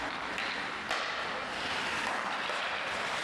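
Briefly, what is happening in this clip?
Ice hockey play: skates scraping the ice and six or so sharp clacks of sticks and puck.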